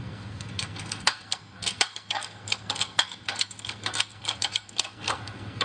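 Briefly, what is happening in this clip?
Hydraulic bottle-jack shop press being pumped by hand.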